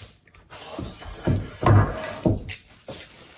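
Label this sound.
utility knife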